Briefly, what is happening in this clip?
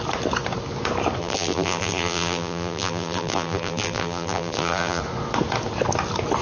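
Chewing and biting as two people eat rice and fried meat by hand, with irregular crunches and wet mouth sounds.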